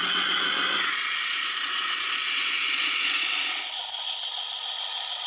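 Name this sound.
power saw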